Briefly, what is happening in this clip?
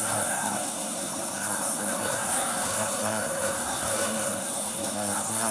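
Electric string trimmer running steadily, its motor and spinning line giving a constant hum whose pitch dips briefly several times as the line bites into grass along the edge.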